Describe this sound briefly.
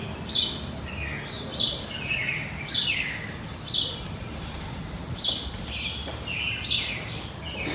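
A bird calling over and over.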